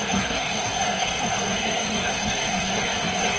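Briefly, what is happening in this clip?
Miele Tango Plus 1800 canister vacuum cleaner running with a steady high-pitched whine.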